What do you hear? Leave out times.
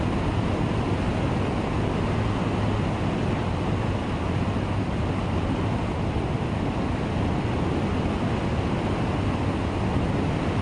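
Steady rush of airflow buffeting the microphone of a wing-mounted camera on a flex-wing microlight trike in cruise, with the trike's engine and propeller running at a constant pitch underneath.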